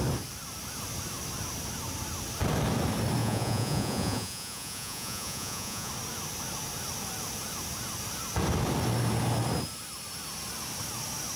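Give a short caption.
The AfterShock jet fire truck's jet engines running with a steady high whine.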